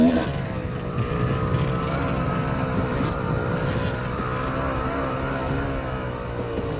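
Two-stroke dirt bike engine running under way at a fairly steady, slowly wavering pitch, heard through a helmet-mounted camera with wind rumble underneath.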